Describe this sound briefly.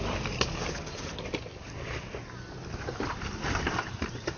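Nissan Pathfinder R51 crawling over loose rocks.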